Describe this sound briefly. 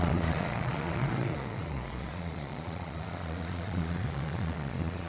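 Street traffic.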